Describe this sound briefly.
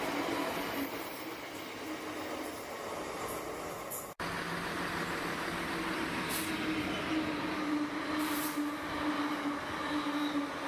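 A freight train passing on the main line, its rolling stock rumbling steadily over the rails.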